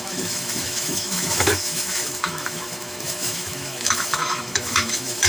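Soft rustling and light clicks of hands in a plastic glove handling food on a plate, with a louder clack near the end as scissors are picked up.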